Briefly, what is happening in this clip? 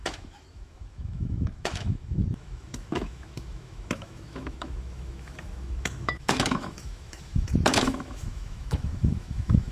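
Cleaver chopping through raw chicken on a wooden chopping board: a dozen or so separate strikes at irregular intervals, over a low rumble.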